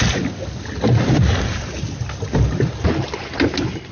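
Wind buffeting the microphone aboard a small boat at sea, heard as an uneven low rumble in gusts, with a couple of sharp clicks near the end.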